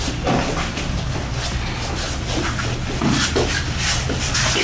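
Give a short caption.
Sparring in padded gear on foam mats: a few dull thuds of strikes and footfalls.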